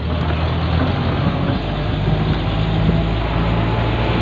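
Large diesel generator set on a wheeled trailer being moved along a path: a steady rumble of the trailer rolling, with a low engine-like hum that shifts slightly in pitch.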